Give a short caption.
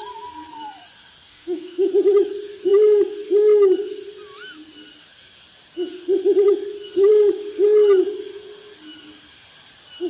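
Owl hooting.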